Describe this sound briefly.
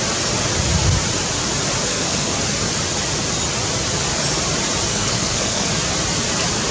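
Steady, even hiss of outdoor background noise.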